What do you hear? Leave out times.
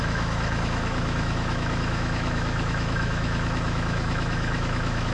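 Kubota diesel machinery idling steadily at an even, unchanging speed.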